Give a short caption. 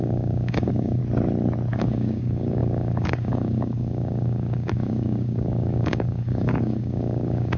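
Domestic cat purring close to the microphone: a steady low rumble, with faint scattered clicks over it.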